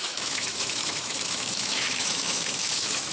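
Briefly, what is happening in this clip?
Garden hose spraying water onto a plastic folding tabletop and splashing off it, rinsing away diluted bleach.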